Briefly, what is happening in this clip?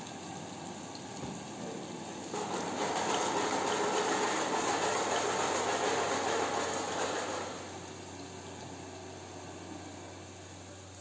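Prawn masala frying in a pan over a commercial gas burner.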